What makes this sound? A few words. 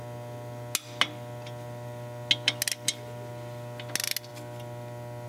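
torque wrench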